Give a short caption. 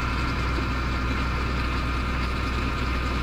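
Cab interior of a Chenglong heavy truck under way: steady diesel engine drone and road noise.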